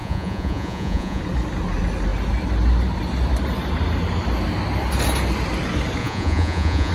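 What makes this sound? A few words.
diesel train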